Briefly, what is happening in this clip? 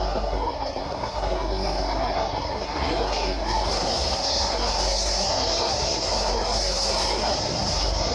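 C151B metro train running, heard inside the passenger car: a steady rumble of wheels and running gear on the track.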